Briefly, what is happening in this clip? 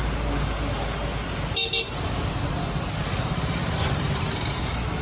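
Steady low diesel-engine rumble of Preet 987 combine harvesters driving past in a convoy, mixed with road traffic.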